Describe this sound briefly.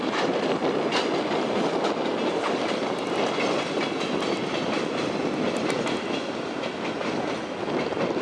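DR1A diesel multiple unit passing over a bridge: a steady running and rolling noise.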